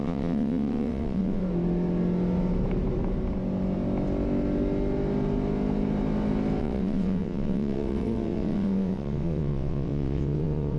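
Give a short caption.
Peugeot 106 Rallye S1's 1.3-litre 8-valve four-cylinder engine, heard from inside the caged race cabin, running hard on track.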